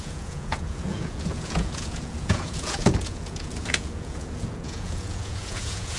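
Cardboard box and plastic wrapping rustling and knocking as a portable inverter generator is lifted out of its packaging, with several sharp knocks, the loudest between two and three seconds in. A steady low rumble sits underneath.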